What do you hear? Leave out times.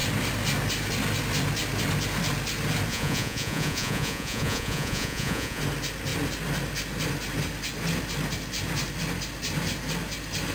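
Tractor-drawn small square baler at work, its plunger packing straw with a fast, steady clatter over the running diesel engine of the Ursus C-360 tractor pulling it. The sound slowly fades as the rig moves away.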